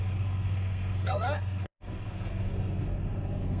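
Steady low drone of a tractor engine heard from inside the cab while it pulls a seeding bar. It cuts out abruptly for an instant just before two seconds in, then carries on unchanged.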